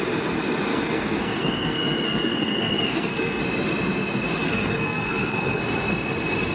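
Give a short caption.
Subway train of R160 cars running into the station along the platform, with a continuous rumble of wheels on rail.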